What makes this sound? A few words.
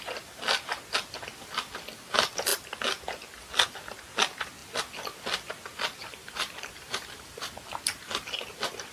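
chewing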